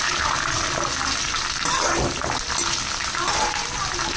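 Tadka of peanuts, dal, curry leaves and chillies sizzling in hot oil in a metal kadai, with a metal spatula stirring and scraping the pan. Scattered pops and scrapes ride over a steady sizzle.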